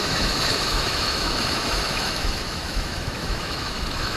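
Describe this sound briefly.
Surf washing against jetty rocks, a steady wash of water noise, with wind rumbling on the microphone.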